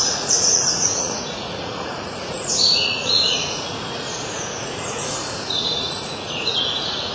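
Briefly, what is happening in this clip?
Small songbirds calling in woodland: scattered short, high chirps and twittering notes over a steady background hiss.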